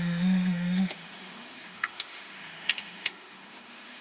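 A long closed-mouth "mmm" of enjoyment hummed while chewing, held on one pitch and stopping about a second in. Then a few light clicks of a fork against a plastic takeout bowl.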